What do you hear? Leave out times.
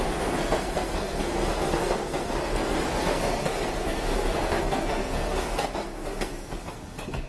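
An R62A subway train pulls out of the station and runs past close by: a steady rumble of the cars with wheels clicking over the rail joints.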